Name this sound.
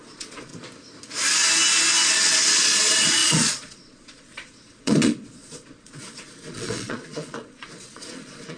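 drill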